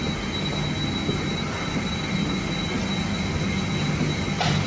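Steady low hum of aircraft machinery with a thin, steady high-pitched whine over it. A short, sharp burst of noise comes near the end.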